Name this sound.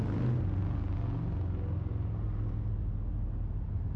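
car engine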